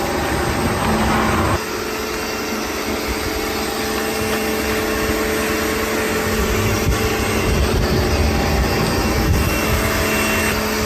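Karcher electric pressure washer running steadily while snow foam sprays through its foam lance, with a couple of brief knocks in the second half.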